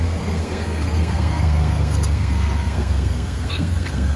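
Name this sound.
car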